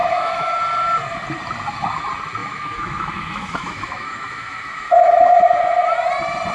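Electric drive of a 1/144 Soryu RC model submarine whining, heard through the water. A steady whine stops about a second in and comes back abruptly about five seconds in, loudest there, while a set of higher tones rises in pitch near the end as the motor speeds up.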